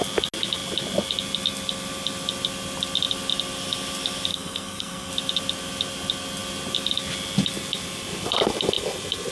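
Irregular, sharp clicks from a radiation meter, several a second at random intervals, over a faint steady hum from the running X-ray set. The clicks count the radiation from the switched-on X-ray tube. A brief louder rustle comes near the end.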